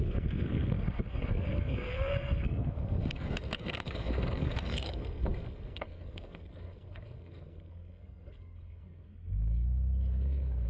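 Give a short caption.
BMW E36 328i's straight-six engine running, with wind noise on the camera mounted outside the car, as it runs off the track into tall grass.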